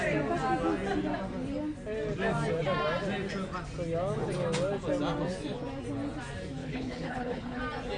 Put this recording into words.
bar at Praça dos Poveiros at night